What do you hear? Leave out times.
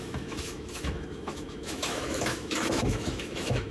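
Kitchen handling noises: a scatter of light knocks and clatters of things being picked up and set down on a counter.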